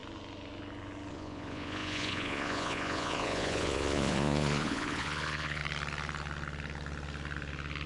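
Piper Pacer's 180 hp Lycoming O-360 engine and propeller running as the plane moves past close by. The engine note grows louder, drops in pitch about four and a half seconds in as the plane goes past, then carries on steady.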